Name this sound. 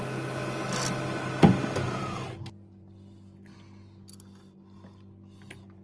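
milling machine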